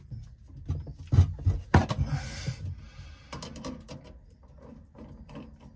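A stainless worm-drive hose clamp on a diesel fill hose being tightened with a screwdriver: a few knocks and a short rustle in the first half, then a run of small quick clicks as the driver turns.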